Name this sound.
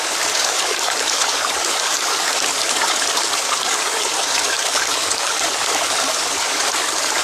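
stream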